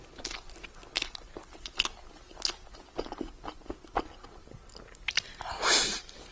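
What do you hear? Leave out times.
Close-miked mouth sounds of eating soft cream-filled mochi.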